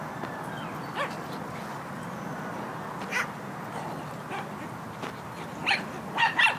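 Dogs barking in short, separate barks: a few faint ones, then three louder barks close together near the end.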